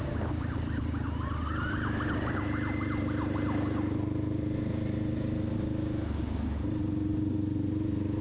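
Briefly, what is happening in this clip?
Honda Rebel 500's parallel-twin engine through a TBR Comp S exhaust, on the road.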